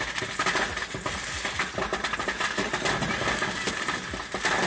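A fireworks stand's stock burning and going off: dense, continuous crackling and popping with many sharp cracks scattered through it.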